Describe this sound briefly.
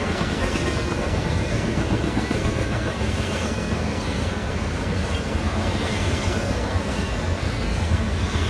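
Double-stack intermodal well cars of a CSX freight rolling past on a curve: a steady rumble of steel wheels on the rails.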